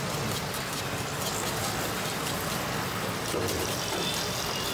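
Steady low rumbling background noise, with a few light clicks about three and a half to four seconds in, as a ladle stirs Maggi noodles in masala sauce in a small aluminium pan on a gas burner.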